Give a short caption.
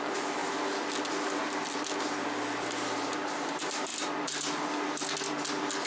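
A small table saw's motor running steadily while newspaper wrapping crinkles as clear acrylic rods are unwrapped.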